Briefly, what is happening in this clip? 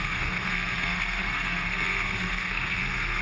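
Cessna 182's piston engine and propeller running steadily, mixed with rushing air, as the plane descends on approach to land.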